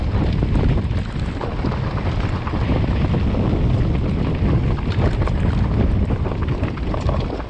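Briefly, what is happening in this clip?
Wind buffeting the microphone of a camera on a mountain bike at speed, over the rumble and rattle of the bike on rough ground.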